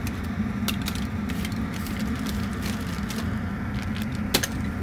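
Steady low hum of a workshop room with a few faint, short clicks and taps of small items being handled on a workbench, the sharpest about four and a half seconds in.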